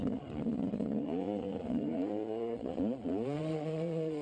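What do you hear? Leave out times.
Dirt bike engine revving up and down while riding a rocky trail.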